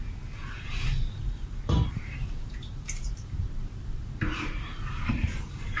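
A ladle stirring and scraping through thin curry in a metal frying pan, with one sharp knock about one and a half seconds in and a louder scrape near the end.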